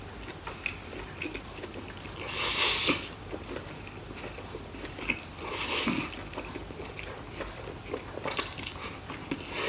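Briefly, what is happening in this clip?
A man eating chapagetti black bean noodles with chopsticks.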